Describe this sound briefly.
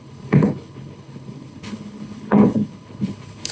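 Kitchen handling sounds.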